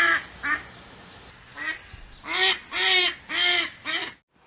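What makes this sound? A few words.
duck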